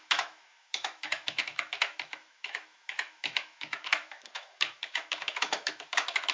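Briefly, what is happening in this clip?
Typing in bursts on a Logitech G213 Prodigy membrane gaming keyboard, a fast patter of soft key presses with short pauses between runs.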